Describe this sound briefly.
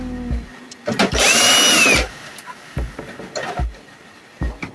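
Cordless drill-driver backing out the screws that hold a laser printer's fuser unit.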